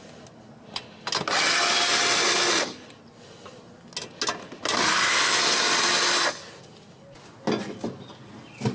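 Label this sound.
power drill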